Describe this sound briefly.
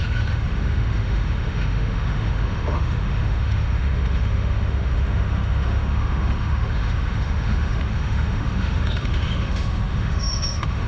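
1964 International Harvester B275's 2.3-litre four-cylinder diesel engine running steadily under load, pulling a two-furrow trailed plough through the soil.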